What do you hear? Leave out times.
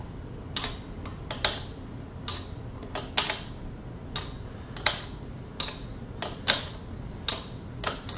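Open-end wrench clicking on the spindle of an electric bike's pedal as it is refitted and turned, stroke by stroke, to unscrew the right pedal.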